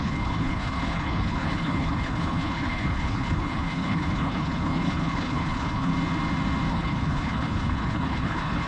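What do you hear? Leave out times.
Sur Ron Light Bee electric dirt bike riding at a steady speed: a constant high electric-drive whine over a loud low rumble.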